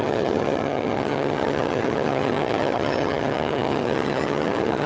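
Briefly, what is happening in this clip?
Freight train of high-sided open-top cars rolling past: a steady, loud rumble of steel wheels on rail.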